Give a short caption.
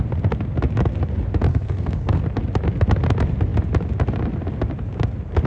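Aerial fireworks display: many shells bursting in quick succession without a pause, over a continuous low rumble.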